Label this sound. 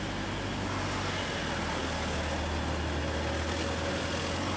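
road traffic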